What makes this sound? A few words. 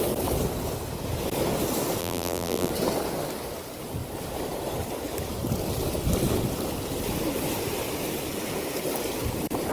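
waves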